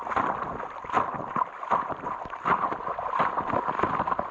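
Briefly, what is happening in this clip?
Rubber boots wading through shallow water and thin, broken-up spring ice, splashing and crunching through ice plates and slush with every step, a dense, irregular run of splashes.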